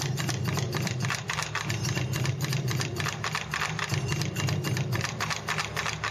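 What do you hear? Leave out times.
Taiko ensemble drumming: several players beat barrel-shaped taiko drums on slanted stands with wooden sticks. They play a fast, dense, unbroken run of heavy strokes.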